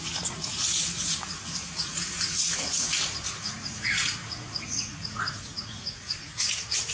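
Monkeys moving over dry fallen leaves and eating fruit: irregular crackling rustles and crunches, busiest in the first half. From about halfway an insect chirps in a steady, even rhythm, and a few short high squeaks come in near the end.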